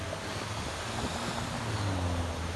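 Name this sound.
road traffic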